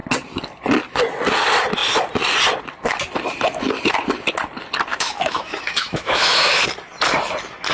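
Close-miked eating of a chocolate-coated ice cream bar: the hard coating crunches as many sharp crackling clicks, with wet mouth noises between. Two longer hissing stretches come about one and six seconds in.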